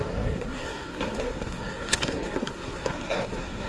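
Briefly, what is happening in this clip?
GT Aggressor Pro mountain bike ridden over a dirt forest singletrack: steady tyre and trail noise with the bike rattling and a few sharp knocks.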